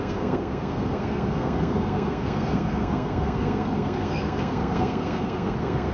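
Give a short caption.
Inside a Kawasaki/Kinki Sharyo C151 metro train running between stations: a steady rumble of wheels on rail and the car body.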